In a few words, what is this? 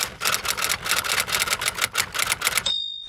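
typewriter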